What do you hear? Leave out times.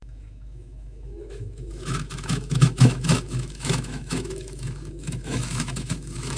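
A hand pressing into and working a heap of powdery freezer frost.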